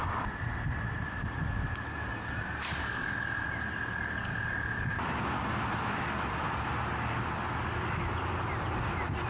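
Outdoor ambience with a fluctuating low wind rumble on the microphone. A thin steady high tone sounds for about five seconds, and a single sharp click comes about two and a half seconds in.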